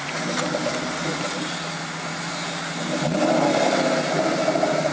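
Ford Mustang Mach 1's 4.6-litre V8 held at high revs in a burnout, the rear tyres spinning and smoking on wet pavement. About three seconds in the revs climb and it gets louder.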